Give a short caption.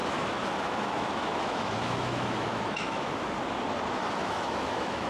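City street traffic: cars passing steadily on a busy road. A louder vehicle.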